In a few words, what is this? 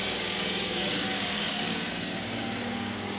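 engine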